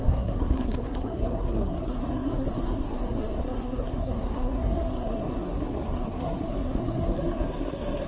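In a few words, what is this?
wind noise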